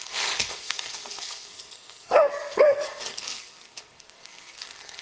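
Border collie barking twice in quick succession about two seconds in. Dry fallen leaves rustle and crunch underfoot before and after the barks.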